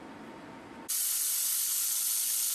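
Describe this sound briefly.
Handheld fiber laser welder firing on a metal sheet at 550 W peak power with the beam wobbling in a 3.2 mm line.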